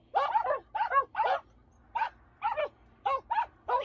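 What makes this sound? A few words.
dog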